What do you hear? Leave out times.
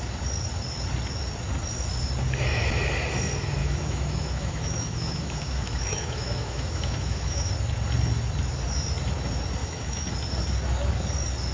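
Crickets chirping, a continuous run of quick, evenly repeating high-pitched pulses, over a steady low rumble.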